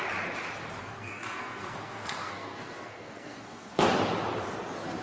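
Spectators' applause tapering off, then quiet hall background with a few faint clicks, and one sharp, loud knock about four seconds in.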